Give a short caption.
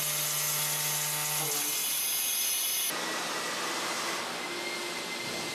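Hwacheon M4-5AX five-axis machining center cutting carbon steel.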